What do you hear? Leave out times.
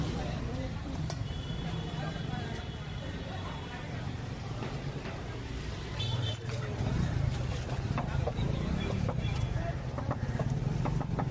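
Busy street ambience: a steady low rumble of traffic with background voices.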